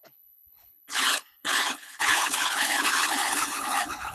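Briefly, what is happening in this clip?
Milk streams squirting into a plastic bucket as a water buffalo is milked by hand: three separate squirts, each a short hiss.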